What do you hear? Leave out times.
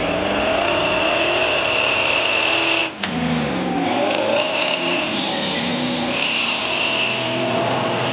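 Off-road race buggy engine revving hard under throttle on a dirt hill climb, rising and falling.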